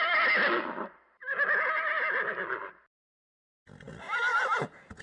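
Horse whinnying three times, each a loud call of about a second and a half with a wavering, quavering pitch, separated by short pauses.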